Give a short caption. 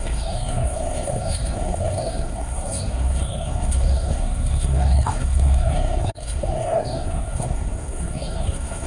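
Outdoor birdsong.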